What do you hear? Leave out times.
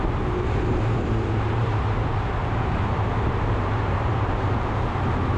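Motorcycle engine running under way with wind rushing past.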